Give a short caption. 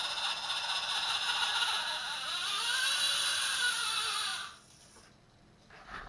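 Six-wheeled RC scale crawler's electric motor and gear drivetrain whining as it drives.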